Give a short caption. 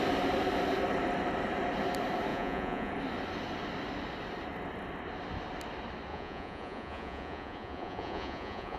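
A passenger train's coaches passing close at speed, their wheels running loudly over the rails.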